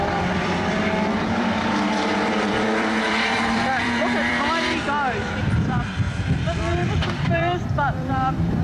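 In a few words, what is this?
race car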